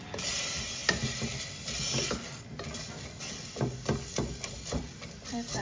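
Sliced shallots, chili and ginger sizzling in a hot, dry stainless steel pot, being browned before any oil goes in. From about four seconds in, a wooden spoon stirs them, with short knocks against the pot.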